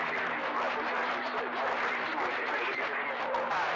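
CB radio receiver putting out heavy static with a weak, garbled voice buried in the noise and a steady low hum under it; the operator calls it real bad bleed over.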